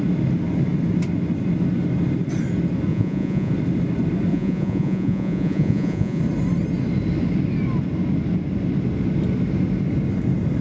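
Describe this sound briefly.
Steady low drone of an airliner's engines and airflow heard inside the passenger cabin in flight.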